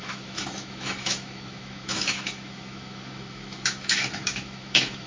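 Light metallic clicks and clinks of small hand tools being handled on a repair bench, scattered irregularly, over a steady low hum.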